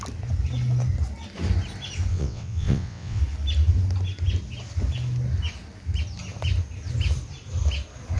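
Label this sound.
chicken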